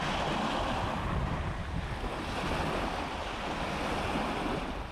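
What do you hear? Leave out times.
Small waves washing and breaking onto a pebbly beach, with wind buffeting the microphone as a low rumble.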